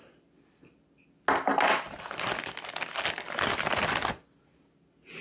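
Clear plastic bag crinkling and rustling for about three seconds as a hand rummages inside it, then a brief short rustle near the end.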